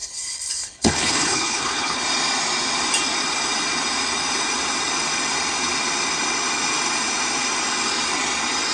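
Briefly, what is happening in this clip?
Gas blowtorch flame running steadily while heating a copper pipe joint to melt the solder.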